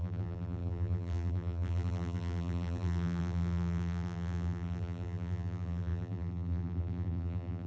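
A steady low mechanical hum with a rumbling noise under it, swelling a little a few seconds in.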